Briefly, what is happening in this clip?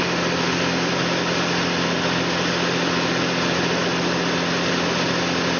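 Fire engine's engine running steadily to drive its pump during a pump test, water being pumped through hoses to a ground nozzle.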